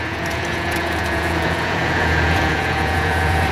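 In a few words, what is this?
level-crossing bell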